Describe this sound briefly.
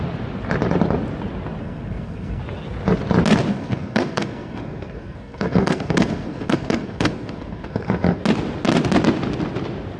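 Aerial fireworks shells bursting.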